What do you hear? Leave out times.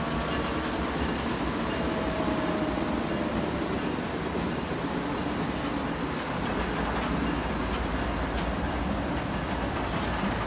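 Diesel locomotive horn blowing for a grade crossing.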